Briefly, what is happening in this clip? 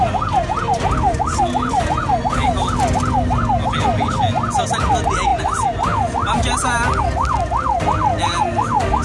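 Ambulance siren on a fast yelp.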